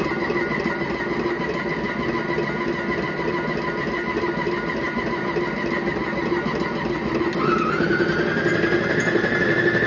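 Mozano planetary stand mixer running empty, its motor and gearing giving a steady whine. About three-quarters of the way through, after a couple of clicks, it steps up to a higher speed: the whine glides up in pitch, settles higher and gets a little louder.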